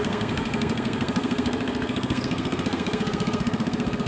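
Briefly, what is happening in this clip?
SS14 garden tractor engine running at lowest throttle through its new exhaust while the tractor pulls along in third gear: a steady, even beat of exhaust pulses.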